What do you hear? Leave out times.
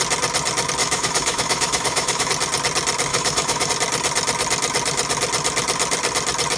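Meccano-built twin-cylinder steam engine with 1950s Mamod oscillating cylinders running steadily on steam from its copper boiler: a fast, even chuffing beat of exhaust and moving parts.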